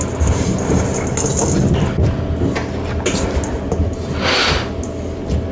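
Hands kneading and squeezing sticky scone dough with dried fruit in a stainless steel mixing bowl: faint squishing and rustling with small scattered ticks against the metal. A short, louder hiss about three-quarters of the way through.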